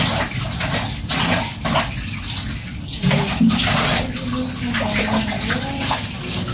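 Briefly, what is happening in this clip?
Tap water running into a stainless-steel kitchen sink in uneven bursts while dishes are rinsed by hand, with a few sharp knocks of crockery.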